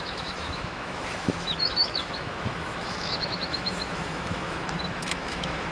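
Small birds chirping in three short trills of quick repeated high notes, over a faint steady low rumble from a distant steam locomotive approaching with a freight train.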